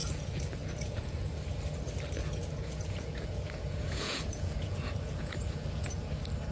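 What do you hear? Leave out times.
Small dogs playing and running through dry leaf litter.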